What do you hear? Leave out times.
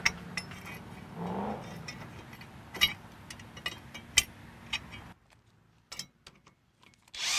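Scattered metallic clicks and clinks as bolts and a steel chain roll plate are fitted by hand onto a corn head stalk roll.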